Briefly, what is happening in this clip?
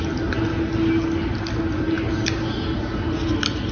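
Close-up eating mouth sounds: chewing and finger-licking, with a few sharp wet smacks.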